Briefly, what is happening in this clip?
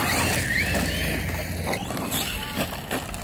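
Electric RC trucks driven over loose gravel. Their motors whine, the pitch sweeping up and down quickly, over and over, as the throttle is worked, over a wash of tyre and gravel noise.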